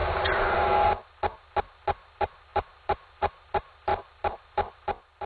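A man's brief shout over a noisy film soundtrack, which cuts off about a second in. It is followed by even ticks, about three a second, that fade out near the end.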